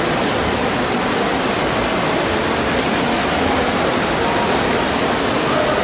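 Steady splashing of several swimmers doing front crawl in an indoor pool hall, heard as a continuous watery wash.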